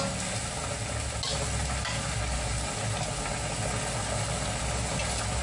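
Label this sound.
wok stirring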